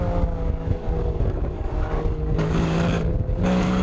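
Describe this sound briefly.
Porsche 981 Cayman S's 3.4-litre flat-six heard from inside the cabin at racing speed: the engine pitch climbs in several long pulls, each broken off by a drop as the driver lifts or changes gear, over steady road and wind noise.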